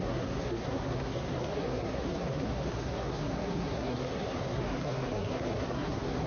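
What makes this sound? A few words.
rain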